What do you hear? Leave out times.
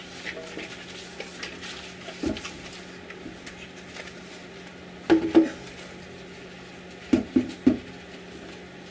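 Dishwashing in a stainless steel sink: an Instant Pot's silicone sealing ring and plastic lid are scrubbed with a soapy sponge, with scattered knocks and clatters of the lid against the sink.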